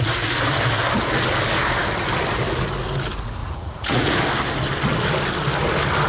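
Water pouring from a plastic bucket into a galvanized metal tub in two long pours, broken by a short pause about three seconds in.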